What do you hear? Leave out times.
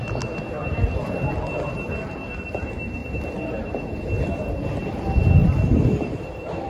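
Underground station ticket-hall ambience: footsteps, background voices and a low rumble.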